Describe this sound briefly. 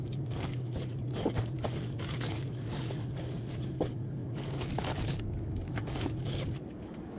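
Scissors snipping fresh flower stems, with rustling and crinkling as stems and leaves are handled and stripped over newspaper; many short sharp snips scattered throughout.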